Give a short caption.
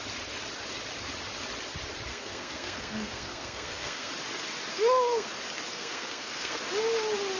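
A small waterfall pouring onto rock, a steady, even rush of water.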